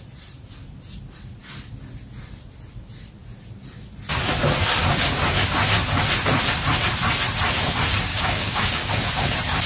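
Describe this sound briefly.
A cloth rag rubbing and wiping over a stained pine dresser top, with some brush strokes.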